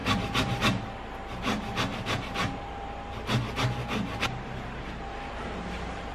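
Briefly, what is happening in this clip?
Lemon rubbed up and down a stainless steel flat grater to grate off the zest.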